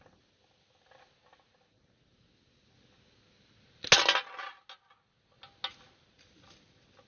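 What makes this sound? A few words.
slingshot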